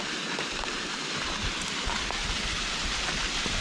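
Steady rushing of a waterfall pouring down a narrow rock gorge, with a few faint ticks.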